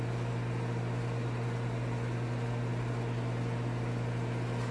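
Steady low mechanical hum with a light hiss, holding one pitch without change.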